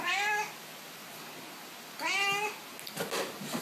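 A cat meowing twice, two short calls about two seconds apart, followed near the end by a few sharp clicks.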